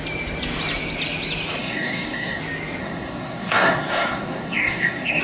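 A kitchen knife cuts through strawberries onto a wooden cutting board, giving one sharp, loud knock about three and a half seconds in and another at the end, with a few lighter ticks between. Before that, a bird chirps in a quick series of high, repeated notes.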